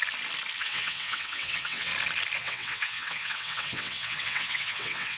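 Chicken drumsticks sizzling in hot oil in a frying pan, a steady dense crackle, with one sharp click near the end.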